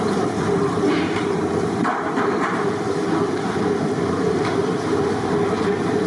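Steady rumble and sizzle of chicken pakoras deep-frying in a large wok of oil over a gas burner, with a few metal knocks and a sharp clank about one and a half seconds in.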